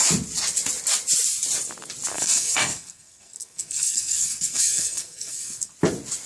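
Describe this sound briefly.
A Soay ram butting and shoving a broom across a concrete floor strewn with straw.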